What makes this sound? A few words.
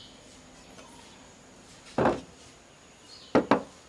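cooking wok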